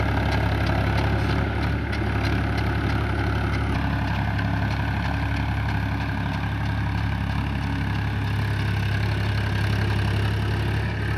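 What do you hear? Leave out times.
Powertrac Euro 50 tractor's diesel engine running steadily under load as it pulls a rotavator.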